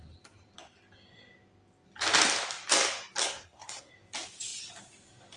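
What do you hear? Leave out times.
Small plastic Lego pieces tipped and shaken out of their packet onto a table: short bursts of rustling and rattling.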